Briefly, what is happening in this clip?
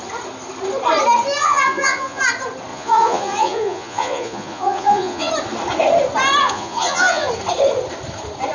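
Children shouting and calling out to each other as they play in water, with some splashing of water.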